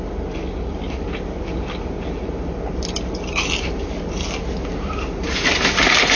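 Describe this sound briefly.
A person biting and chewing a cheese curd, with small crunching mouth sounds over a steady low hum.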